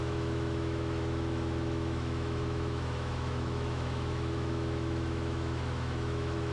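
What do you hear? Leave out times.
Cessna 172F's six-cylinder Continental O-300 engine and propeller running steadily in flight, heard from inside the cabin as a constant low drone with a steady higher hum over it.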